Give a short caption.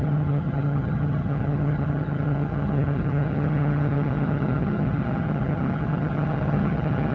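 Norfolk Southern diesel-electric locomotives leading a freight train, their engines running with a steady low drone that grows slowly louder as the train approaches.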